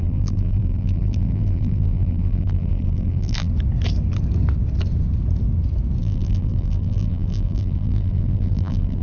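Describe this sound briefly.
Steady low rumble of a Shinkansen bullet train running at speed, heard from inside the passenger car. Scattered light clicks and crinkles come from an ice cream cup being handled and its paper lid peeled back.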